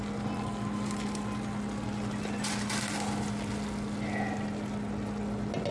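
Rouladen simmering in a stainless pot on the stove, with a steady low hum underneath and a brief swell of hiss about two and a half seconds in as the glass lid is lifted. Near the end the lid clinks twice against the pot rim.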